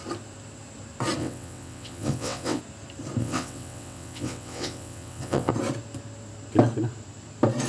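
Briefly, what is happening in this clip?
Cleaver chopping goat offal on a plastic cutting board.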